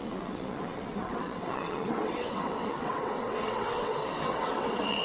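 Metro train running through a tunnel, heard from inside the passenger car: a steady rumble and rushing that grows louder about two seconds in. Thin high wheel squeal comes in over it.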